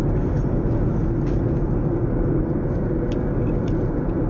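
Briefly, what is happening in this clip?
Steady, loud low rumble and rush of a dust-laden tornado's wind around the filming vehicle, with scattered faint ticks.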